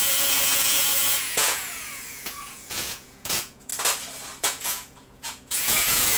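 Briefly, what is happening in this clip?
Hand-held grinder working steel tubing in several long runs with short pauses.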